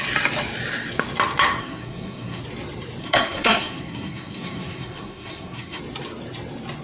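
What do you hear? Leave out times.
Butter sizzling quietly in a hot nonstick frying pan, with a few sharp clicks.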